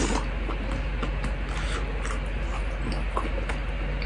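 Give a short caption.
A person chewing a fried chicken tender, faint.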